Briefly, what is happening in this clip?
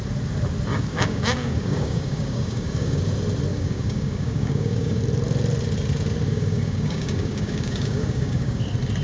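A large group of motorcycles, cruisers and sport bikes, riding slowly past in a procession, engines running at low revs in a dense, steady rumble, with a few short revs that rise and fall.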